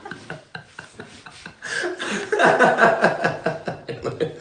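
Two men laughing: soft breathy chuckling at first, then loud open laughter from about one and a half seconds in.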